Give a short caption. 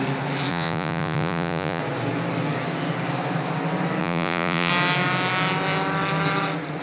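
Four-cylinder race cars running laps together, their engines droning steadily.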